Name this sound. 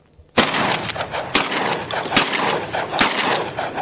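shotgun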